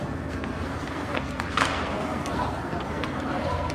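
Ice hockey game heard from the stands: skates on the ice and faint distant voices, with one sharp clack about two seconds in.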